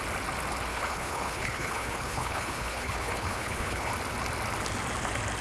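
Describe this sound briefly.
Small creek trickling over rocks in a low cascade: a steady water trickle.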